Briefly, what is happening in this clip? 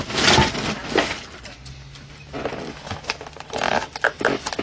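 Crinkling and rustling of packaging as hands open a box of trading cards and lift out the foil-wrapped packs, with scattered clicks and taps.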